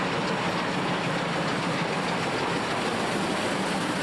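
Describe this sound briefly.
Deutsche Reichsbahn class 50 two-cylinder 2-10-0 steam locomotive working hard close by with a passenger train: loud, dense exhaust noise, with a thin high squeal joining in as the coaches pass.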